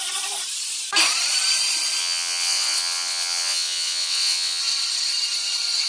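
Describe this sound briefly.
Angle grinder with a sanding disc running under load against a wooden board, its motor whine wavering as it is pushed across the surface.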